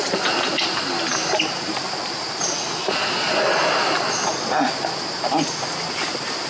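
Forest ambience: insects droning steadily at a high pitch, with short high chirps scattered through it and a few soft clicks and rustles.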